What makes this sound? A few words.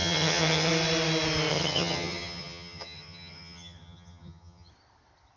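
drone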